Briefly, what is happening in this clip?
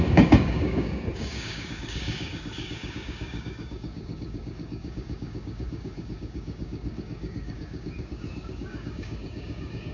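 Red Meitetsu electric train pulling away: its VVVF inverter motor whine rises in pitch as it accelerates, and its wheels clack over the rail joints at a quickening rate.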